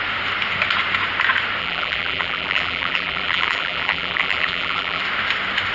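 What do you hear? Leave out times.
Ratchet wrench clicking in short, irregular runs as the nuts holding a chainsaw carburetor are backed off, with a steady faint hiss underneath.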